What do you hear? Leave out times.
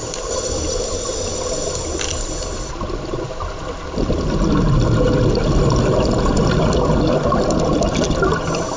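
Scuba diver breathing through a regulator underwater.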